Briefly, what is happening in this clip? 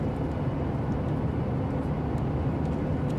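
Steady drone of an airliner cabin, a constant low roar that does not change, with faint scattered crackles from a pretzel bag being handled.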